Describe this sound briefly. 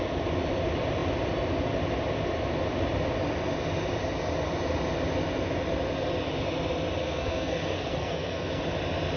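Steady, loud jet-engine noise from an Airbus A320 during pushback, heard from the open cab of the tug pushing it.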